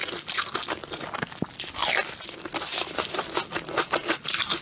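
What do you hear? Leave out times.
Close-miked eating: crunchy bites and chewing of a sesame-crusted bun topped with a crisp biscuit, in irregular crunches throughout.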